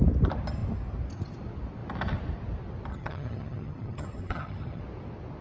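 Metal wrenches clinking as they are laid back into a toolbox drawer: about seven separate sharp clinks, well spaced, with a dull knock just at the start.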